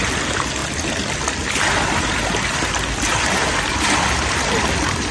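Water flowing steadily, an even rushing sound.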